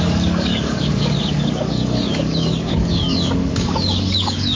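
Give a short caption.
Chickens feeding: hens clucking and chicks cheeping rapidly in quick high peeps. In the last part pigs grunt and squeal loudly in irregular bursts.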